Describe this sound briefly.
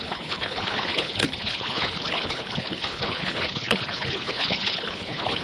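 Water splashing and slapping against a canoe's hull as it moves over choppy water, a constant rushing hiss full of small irregular splashes, with wind on the microphone.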